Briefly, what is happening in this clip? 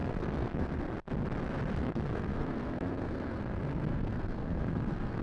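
Steady, loud rushing noise on the audio of an FPV aircraft's analog video feed.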